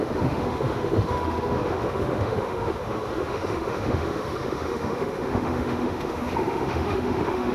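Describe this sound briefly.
Diesel engine of a Doosan wheeled excavator running steadily while it digs and loads soil into a tractor trolley, with a few faint clicks along the way.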